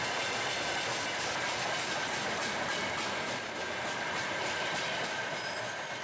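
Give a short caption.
Loaded freight wagons rolling past close by: a steady loud rumble of steel wheels on rail with an even clickety-clack over the rail joints. A thin steady high whine rides on top.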